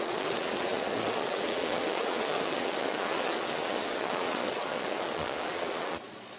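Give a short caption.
Gauge 1 model Pendolino train running past close by: the steady rush of its wheels on the rails.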